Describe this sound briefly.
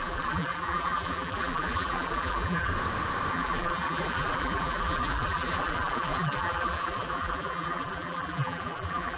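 Whitewater rapids on a creek running at about 1,600 cfs, rushing steadily around a kayak and heard close up, with occasional splashes and low thumps as waves break over the boat.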